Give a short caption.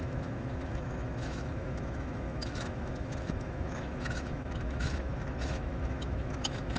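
Wooden-handled carving knife slicing into a thin wooden board: a string of faint, short, crisp snicks as the blade cuts feather lines.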